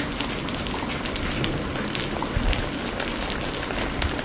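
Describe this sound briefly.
Heavy rain falling steadily, with a dense pattering of drops.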